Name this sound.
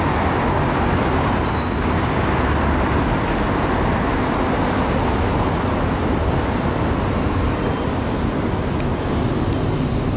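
road traffic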